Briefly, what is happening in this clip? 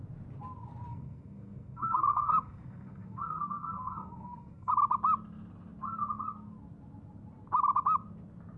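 Zebra dove (perkutut) cooing.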